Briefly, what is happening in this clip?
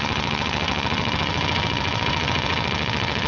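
Diesel engine of a Royal Enfield Bullet diesel motorcycle idling steadily, its firing pulses fast and even.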